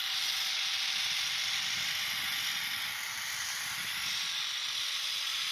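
Zipline trolley running along the steel cable during a ride: a steady high hiss with a faint steady whine underneath.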